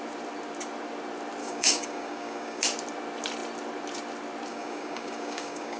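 Betty Crocker kitchen shears snipping through cooked chicken: two sharp snips about a second apart, around one and a half and two and a half seconds in, with a few fainter clicks, over a steady faint hum.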